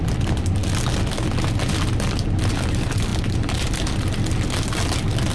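Plastic packaging crinkling and crackling as it is handled, a steady run of small clicks.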